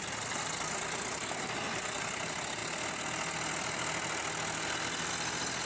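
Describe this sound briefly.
Mahindra 275 DI tractor's diesel engine running steadily under heavy load as it strains to haul a loaded trolley out of mud, its front wheels lifting.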